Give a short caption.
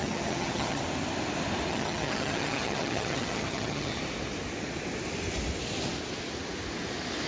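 Sea surf breaking and washing up a sandy beach: a steady rush of waves that swells and eases with each breaker.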